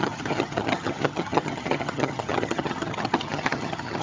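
Quick, overlapping footfalls of a pack of distance runners striding on a dirt track, over a low steady hum.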